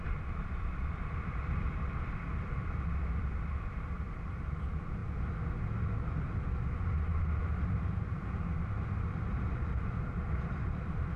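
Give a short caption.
Steady wind noise from airflow over a camera microphone mounted on a paraglider in flight: a low rumble with a hiss above it.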